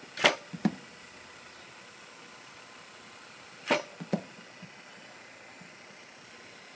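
Catcher's blocking drill: twice, about three and a half seconds apart, a sharp smack as a thrown baseball is blocked in the dirt by a catcher in full gear, each followed by a lighter knock within half a second.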